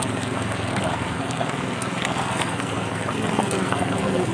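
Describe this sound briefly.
Shallow river water flowing and trickling over rocks, a steady rush with fine splashing and bubbling throughout.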